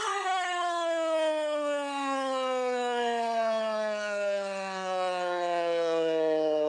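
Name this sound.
siren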